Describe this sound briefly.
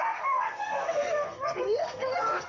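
Many sled dogs barking and yelping at once, a dense, continuous din of overlapping calls.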